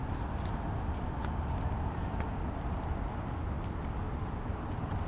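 Steady low outdoor rumble of a city at night, with a few faint clicks, the sharpest about a second in.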